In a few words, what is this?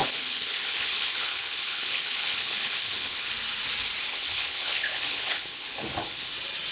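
frying pan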